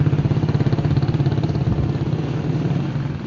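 A small engine running steadily with a low, pulsing drone that fades away near the end.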